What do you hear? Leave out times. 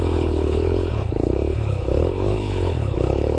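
Dirt bike engine running throughout, revving up and down as the bike is ridden over the trail, with a few short knocks along the way.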